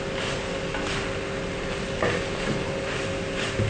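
Wooden spatula stirring and scraping crushed tender jackfruit and crushed coconut around a clay pot (manchatti), in strokes about twice a second, with one sharper knock against the pot about two seconds in.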